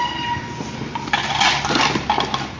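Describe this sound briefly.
Bike polo mallets and bicycles clashing in play.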